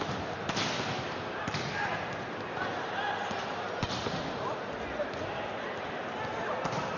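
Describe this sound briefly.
Volleyballs being struck and hitting the floor, a series of sharp slaps at irregular intervals, over a steady background of indistinct crowd chatter.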